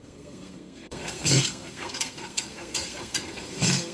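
A long-handled ladle stirring and scraping inside a large aluminium cooking pot, starting about a second in, with repeated scrapes and knocks against the metal, two of them loud.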